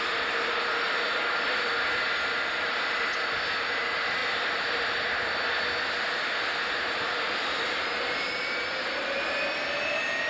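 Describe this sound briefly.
Boeing 747-136 with four Pratt & Whitney JT9D turbofans at taxi power, passing close by: a steady jet whine over a broad rush.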